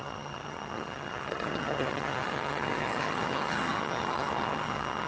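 Steady outdoor background noise, a low rumble with a thin constant high tone over it, and a few faint clicks about a second in.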